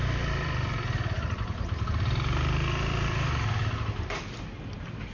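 Suzuki GZ150-A's single-cylinder four-stroke engine under throttle as the motorcycle rides off at low speed. The engine rises twice and eases off about four seconds in.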